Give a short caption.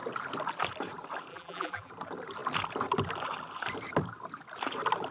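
Water lapping and splashing against a plastic kayak hull on a lake: a steady trickling wash with frequent small, irregular slaps and drips.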